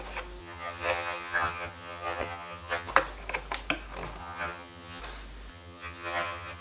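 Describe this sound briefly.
Hands twisting a length of wire around a steel rod resting across a plastic bucket, heard as scattered small clicks, taps and rustles.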